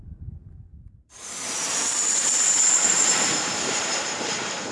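Low wind rumble on the microphone, then, from about a second in, the loud rushing noise of a Dash 8 twin-turboprop airliner on final approach, with a strong high whine that slowly sinks in pitch.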